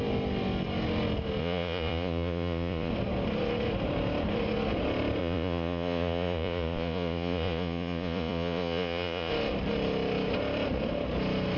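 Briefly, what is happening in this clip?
Lola race car's engine heard from onboard at racing speed, its pitch rising and falling again and again as the driver works the throttle and gears through the corners, over steady wind and road noise.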